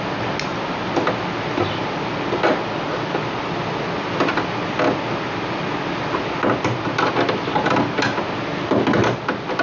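Scattered clicks, taps and knocks of hand work on a rusty steel fender panel, sparse at first and coming thick and fast in the second half, over a steady background hiss.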